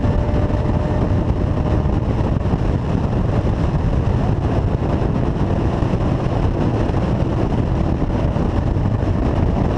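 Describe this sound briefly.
Motorcycle cruising at steady highway speed, heard from a camera mounted on the bike: a constant rush of wind and road noise with the engine's hum underneath.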